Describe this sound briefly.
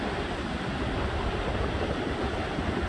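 Atlantic surf breaking on a reef and washing up a pebbly beach, a steady wash of waves, with wind rumbling on the microphone now and then.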